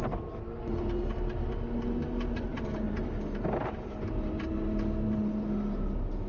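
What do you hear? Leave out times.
Caterpillar 930M wheel loader's diesel engine running steadily under load while it pushes snow.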